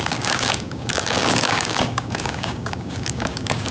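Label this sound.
packaging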